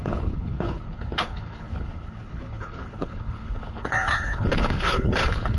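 Metal bow rake scraping and dragging through rocky, gravelly dirt in short strokes, the scrapes louder near the end, over a low rumble of wind on the microphone.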